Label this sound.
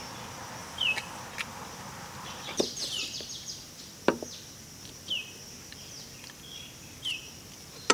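bird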